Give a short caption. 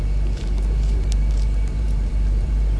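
Steady low rumble and hum with a faint, steady high-pitched whine and a few faint clicks scattered through it.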